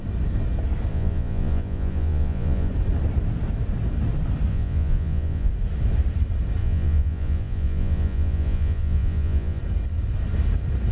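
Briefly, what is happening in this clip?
Train passing by: a steady, heavy low rumble of the rail cars rolling past.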